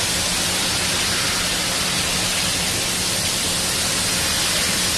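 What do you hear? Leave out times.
Steady machine-shop background noise: an even rushing sound with a faint low hum underneath, unchanged throughout.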